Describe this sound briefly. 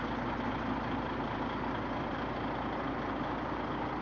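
DAF XF95.480 truck's six-cylinder diesel engine idling steadily.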